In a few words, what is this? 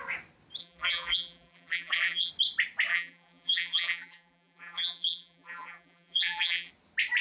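quail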